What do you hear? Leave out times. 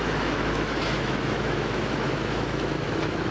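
Road traffic of motorbikes, cars and lorries passing, with a steady engine and tyre noise.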